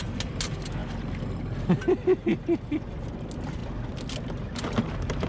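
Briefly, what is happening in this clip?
Blue crabs and metal crab tongs clicking and clattering as crabs are handled over a tub and baskets in a boat, with a steady low hum of the boat's motor underneath.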